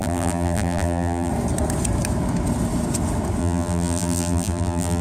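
Steady road and engine noise inside a moving car's cabin, a continuous low rumble, with scattered light clicks over it.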